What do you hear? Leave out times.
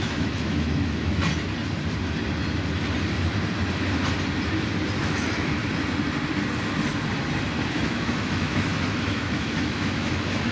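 Freight train cars (tank cars and boxcars) rolling past: a steady rumble of steel wheels on rail, with a few sharp clicks along the way.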